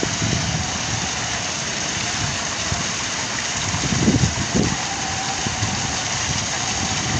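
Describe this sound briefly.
Water from an ornamental rock waterfall splashing down stone ledges into a pond as a steady rushing hiss.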